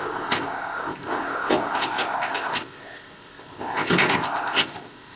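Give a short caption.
VCR's tape mechanism clicking and whirring.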